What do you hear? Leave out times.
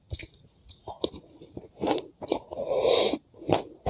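Close-up crunching and chewing of a frozen mix of passionfruit and sesame seeds, with a metal spoon clicking and scraping in a glass mug.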